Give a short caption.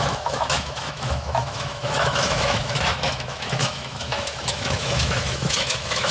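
HELIX Neptune screw-propelled amphibious robot driving on its rotating screw pontoons: a steady motor and drive whine with dense crunching and crackling as the screws churn through wet gravel and mud.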